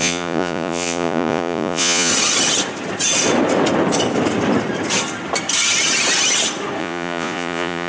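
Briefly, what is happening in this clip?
South Shore Railroad 'Little Joe' electric locomotive 803 passing close by on the rails, its wheels clicking over the rail joints.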